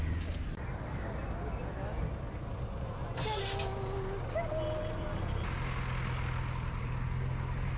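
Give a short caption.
Busy street traffic with buses and trucks around, engines running with a steady low hum.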